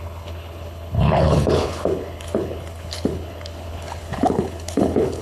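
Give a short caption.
Dog gnawing and crunching on a raw meaty bone against a tile floor, a run of irregular sharp cracks and clicks.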